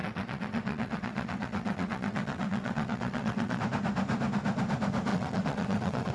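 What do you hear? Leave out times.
Steam train hauled by Ivatt Class 2MT 2-6-2 tank engine No. 41241, approaching and passing close by with its coaches.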